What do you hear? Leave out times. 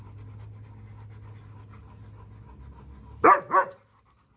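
German Shepherd giving play barks at a young Boerboel.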